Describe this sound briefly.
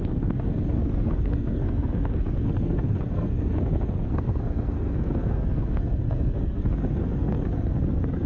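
Barton Volcano 50cc moped running at a steady cruising speed, its engine note holding steady under heavy wind buffeting on the microphone.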